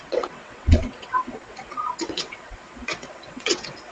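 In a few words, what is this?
keyboard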